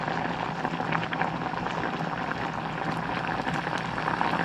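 A thick, creamy mixture boiling in a saucepan on a gas stove, with a steady stream of small pops from bursting bubbles.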